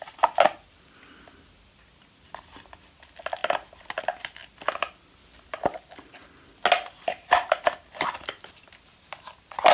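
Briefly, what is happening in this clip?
Scattered clicks, taps and knocks of an aluminium mid-drive motor housing and its parts being handled and fitted together by hand.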